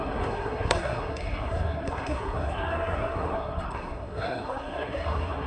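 Badminton rackets striking a shuttlecock: sharp cracks about a fifth of half a second in and just over half a second in, the second the loudest, with a few fainter hits after, over the steady din and voices of a large echoing sports hall.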